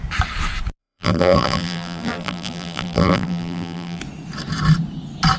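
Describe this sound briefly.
Footsteps on dry, leaf-strewn ground and the rustle of black nylon webbing straps being carried, in irregular bursts of scraping and rustling.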